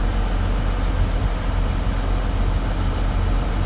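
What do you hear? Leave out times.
MAN TGS 26.440 truck's six-cylinder diesel engine running steadily at idle while the truck-mounted loading crane's boom is raised hydraulically.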